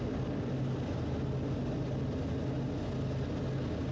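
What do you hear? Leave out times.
Diesel locomotives, a GE ES44AC leading a GP38-2, droning steadily with a low engine hum as the potash train approaches.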